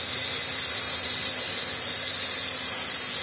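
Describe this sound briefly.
Eureka vacuum cleaner running steadily as a blower, driving a jar-type paint-spray attachment: a strong, even hiss of air and atomised paint over the hum of the motor.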